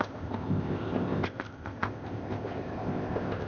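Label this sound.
steam train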